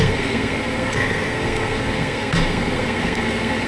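Two sharp computer mouse clicks about two seconds apart, over a faint steady room hiss.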